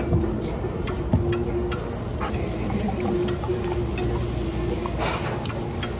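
Pork belly sizzling on a tabletop grill: a steady frying hiss, with scattered sharp clicks and clinks. Beer is poured from a bottle into a glass in the second half.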